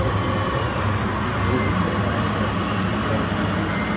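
Remote-control model truck running: a steady low engine-like hum with a faint high whine.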